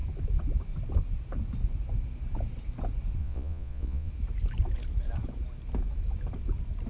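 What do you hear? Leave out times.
Small waves lapping and slapping against a fishing boat's hull: irregular short knocks over a steady low rumble.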